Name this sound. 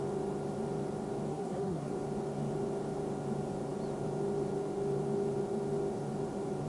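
hum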